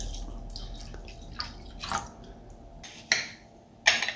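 Milk pouring into a glass jug of cracked eggs, a faint low splashing that stops about three seconds in. Then come two sharp clinks, the second the louder, as a metal spoon dips into a glass sugar jar.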